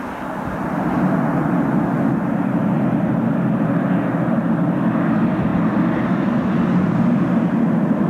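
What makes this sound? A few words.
turboprop aircraft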